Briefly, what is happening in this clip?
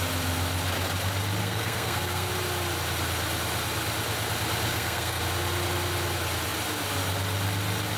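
Mack NR truck's diesel engine running under the load of its PTO winches, revving up and down repeatedly as a log is hoisted onto the truck.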